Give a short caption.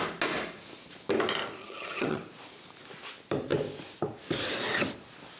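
Several sharp wooden knocks as a board is set against a bench stop.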